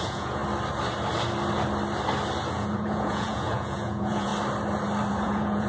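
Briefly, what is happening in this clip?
Olga 28 trawler's engine running steadily underway, heard inside the pilothouse: a constant low hum over the rush of water and wind.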